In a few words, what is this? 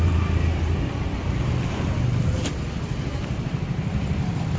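traffic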